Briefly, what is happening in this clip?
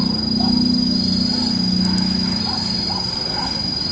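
Crickets.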